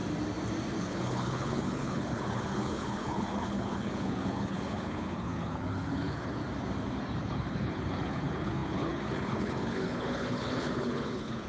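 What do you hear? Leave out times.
Several figure-8 race cars' engines running together around the track, pitch rising and falling as the cars rev and pass.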